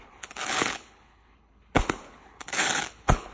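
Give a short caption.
Consumer aerial fireworks going off in a rapid string.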